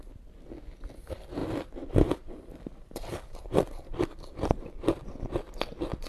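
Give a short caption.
Crunching bites and chewing of soft powdery ice coated in matcha green tea powder. There are many close crackly crunches, with several clusters of louder bites.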